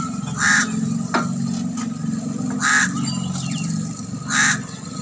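A bird cawing three times, short loud calls a couple of seconds apart, over a steady low rumble. There is one sharp click between the first two calls.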